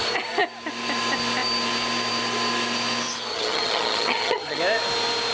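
Vacuum cleaner running steadily with a high whine, its nozzle held against a beard to suck out styrofoam crumbs. The whine's pitch drops slightly about three seconds in.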